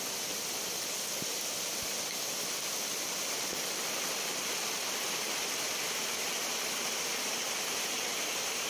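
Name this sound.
rain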